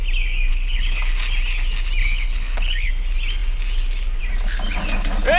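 Small birds chirping repeatedly in the background over a steady low hum and hiss.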